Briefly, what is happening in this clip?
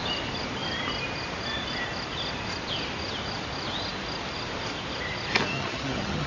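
Woodland birdsong: many short chirps and trills from several birds over a steady, fast, high-pitched pulsing note, with a few sharp single taps.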